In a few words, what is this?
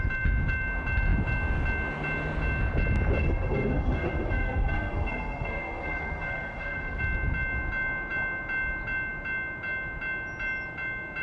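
crossing bell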